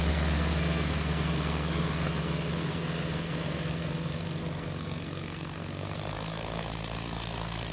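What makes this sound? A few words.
aircraft engine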